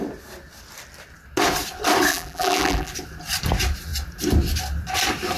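A screwdriver poking and pushing a wad of wet newspaper down into a toilet bowl to force a clog through: a run of scraping, squishing rustles starting about one and a half seconds in, with a couple of sharp clicks.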